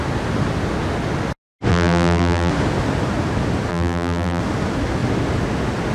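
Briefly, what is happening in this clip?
Steady rushing of a mountain stream pouring over rocks, an even hiss of water.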